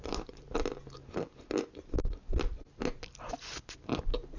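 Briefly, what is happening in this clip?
Close-miked biting and chewing of dry white mineral chunks.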